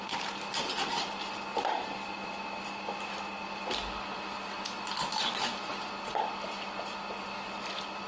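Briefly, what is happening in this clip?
Busy commercial kitchen: running water with dishes and utensils clattering.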